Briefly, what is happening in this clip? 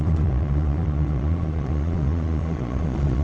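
Steady road noise heard inside a moving car's cabin: a low rumble of tyres and engine at freeway speed.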